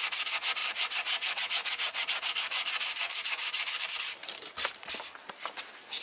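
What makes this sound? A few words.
sandpaper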